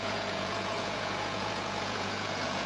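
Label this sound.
tractor engine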